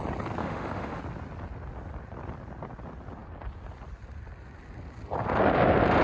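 Wind rushing over the microphone in paragliding flight, a low rumbling buffeting that eases through the middle and surges louder about five and a half seconds in.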